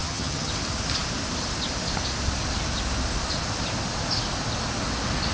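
NSB Class 75 (Stadler FLIRT) electric multiple unit standing at the platform: a steady low hum of its running equipment, with faint short high chirps scattered through.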